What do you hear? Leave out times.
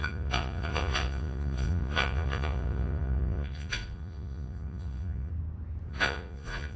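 Metal tools and bolts being handled while parts are fitted to a generator frame: scattered knocks and clicks.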